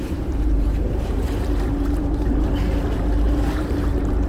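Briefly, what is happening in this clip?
Boat under way, with water rushing and splashing at the bow and a steady low hum. Wind buffets the microphone with a heavy rumble.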